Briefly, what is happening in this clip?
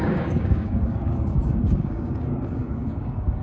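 Steady low engine rumble from a passing motor.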